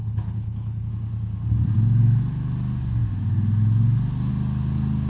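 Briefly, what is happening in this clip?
ATV engine running as the quad pushes snow with a front plow blade, its pitch rising and dropping several times as it drives back and forth.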